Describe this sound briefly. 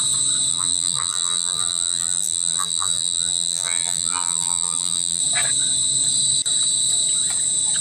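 Steady chorus of forest insects, crickets, a high unbroken drone.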